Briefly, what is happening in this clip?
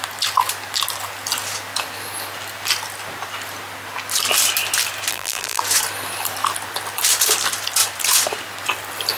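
Close-miked mukbang chewing of chicken gizzard and liver adobo with rice, eaten by hand: irregular bouts of wet chewing and crunching, with pauses between mouthfuls. A faint steady low hum runs underneath.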